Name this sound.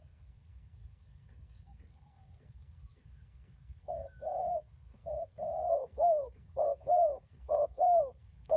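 dove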